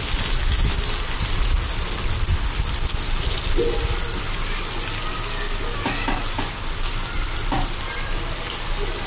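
Batter-coated chickpeas deep-frying in hot mustard oil in a kadai: the oil bubbles and crackles steadily as more pieces are dropped in by hand. A couple of sharp clicks come about two thirds of the way through.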